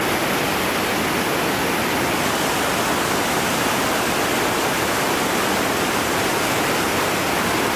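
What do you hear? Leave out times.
Whitewater rapids rushing: a loud, steady roar of turbulent river water pouring over rocks and through a hole.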